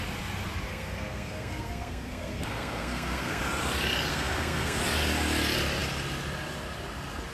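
Road traffic: motor vehicle engines running in a steady low rumble, with one vehicle passing close and growing loudest about five seconds in before fading.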